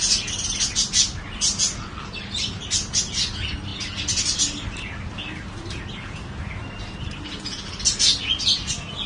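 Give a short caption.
Budgerigars chattering and chirping in fast bouts.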